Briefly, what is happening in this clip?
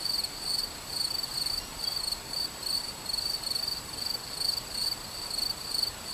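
A cricket chirping in a rapid, even pulse without a break, over the steady soft rush of a shallow river flowing over stones.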